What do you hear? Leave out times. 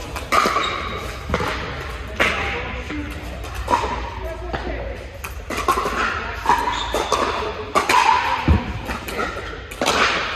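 Pickleball paddles hitting a hard plastic ball during rallies.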